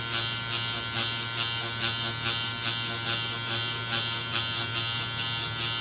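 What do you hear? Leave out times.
Pen-style permanent-makeup machine with a fine single-needle cartridge running with a faint, steady electric buzz as it shades pigment into latex practice skin in a pendulum motion.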